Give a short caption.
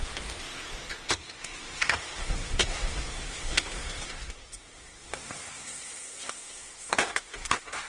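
Camping gear being set up and unpacked by hand: a string of metal and plastic clinks, clicks and knocks from folding tables, a tripod-hung pot and cookware.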